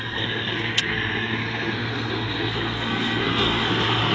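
A tractor's diesel engine running steadily as it drives along the road, growing louder toward the end. A single sharp click about a second in.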